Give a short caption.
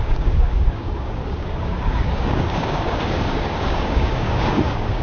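Choppy inlet water and boat wake splashing, with heavy wind buffeting on the microphone and a center-console boat's outboard motors running underneath.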